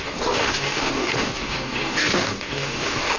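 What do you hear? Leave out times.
Cardboard shipping box being handled and opened by hand: irregular rustling, scraping and sharp cracks of the cardboard flaps.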